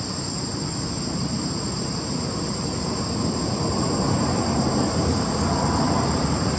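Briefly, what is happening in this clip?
Steady high-pitched drone of forest insects.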